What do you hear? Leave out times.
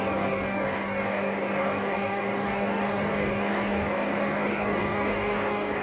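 Running sound heard aboard a Seibu 2000 series field-chopper-controlled electric motor car: a steady hum over rolling noise, its pitch creeping slowly upward and growing a little louder as the train gains speed.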